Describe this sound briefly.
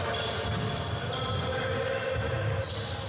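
A basketball being dribbled on a hardwood gym floor during a game, a run of repeated low thumps.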